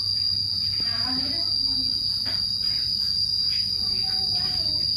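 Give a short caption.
Insects singing in one steady, unbroken high-pitched drone.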